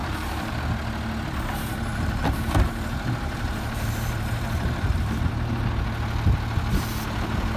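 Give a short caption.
2009 Autocar Autoreach automated side-loader garbage truck's diesel engine running, with several sharp knocks from its loading arm working carts.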